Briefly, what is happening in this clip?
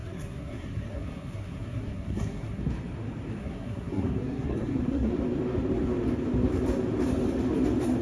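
Passenger train coaches running on rails, heard from an open coach window: a steady rumble of wheels on track.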